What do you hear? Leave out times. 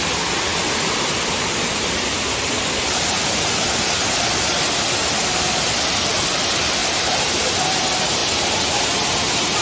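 A large, fast-flowing waterfall and the rocky cascades below it, giving a steady, dense rush of falling water.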